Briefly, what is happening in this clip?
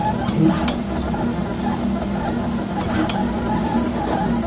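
Prusa Mendel RepRap 3D printer running, its stepper motors whining and buzzing in shifting tones as the print head lays down ABS, with a few sharp ticks.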